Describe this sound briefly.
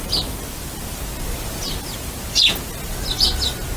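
Small birds calling with short, high chirps at irregular intervals, with a few louder, sharp calls that sweep downward in pitch.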